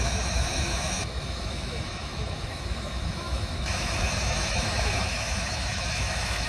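Miniature 15-inch-gauge steam locomotive 'Hercules' standing at rest with a steady hiss of steam, with low rumble from wind on the microphone. The sound drops quieter from about one to three and a half seconds in, then the hiss returns.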